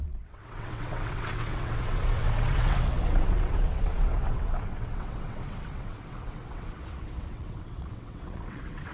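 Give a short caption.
Vehicle driving slowly over a bumpy dirt track: a steady low engine hum under a rush of road and wind noise, with wind buffeting the microphone.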